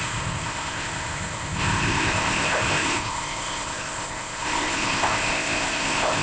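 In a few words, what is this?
band saw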